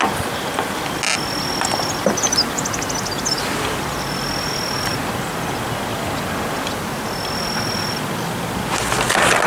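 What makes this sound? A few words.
fishing pole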